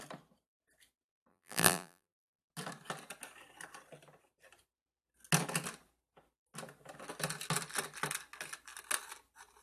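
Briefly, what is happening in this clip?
Plastic toy cookware and a plastic spatula clattering and scraping on a toy kitchen's stovetop, in irregular clicks and scrapes with a few sharper knocks and short pauses between.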